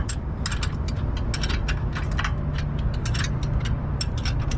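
A metal hand tool working at an outboard's gearcase and prop shaft: rapid, irregular metallic clicks, several a second, over a low steady hum.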